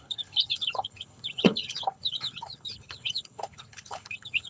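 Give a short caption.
A flock of young chicks peeping rapidly and continuously.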